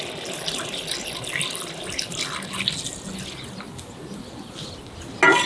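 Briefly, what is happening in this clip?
Cubed beef heart frying in a cast-iron kazan.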